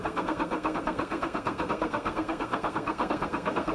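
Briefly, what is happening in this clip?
Mariloo, a 12.25-inch gauge steam locomotive, running along the line as heard from its footplate.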